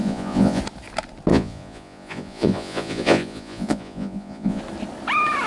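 Several sharp knocks and bumps, then a young kitten gives one short, arching mew about five seconds in.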